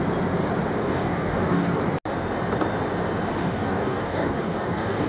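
Steady low drone of a car ferry's engines and deck machinery heard on the open deck, mixed with wind noise. It cuts out for an instant a little under halfway through, then carries on the same.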